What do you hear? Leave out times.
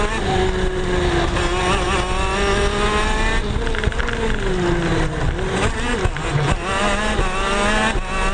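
125cc two-stroke KZ shifter kart engine at racing speed, heard on board. The revs climb again and again, breaking off and restarting with each rise, and drop back at intervals as the kart slows for corners.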